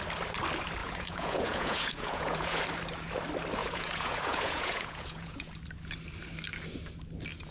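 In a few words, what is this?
duck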